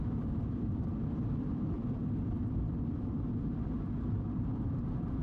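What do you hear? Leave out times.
Car driving along at a steady speed: continuous road and engine noise with a steady low hum, unchanging throughout.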